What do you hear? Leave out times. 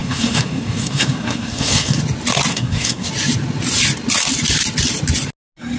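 Plastic cling film crinkling and rustling as it is pulled and stretched over a bowl.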